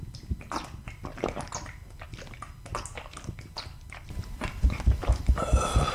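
A man drinking from a beer bottle: wet mouth clicks and gulping swallows, then a run of heavier low gulps with a brief breathy vocal sound about five seconds in.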